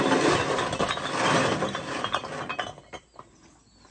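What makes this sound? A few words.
bricks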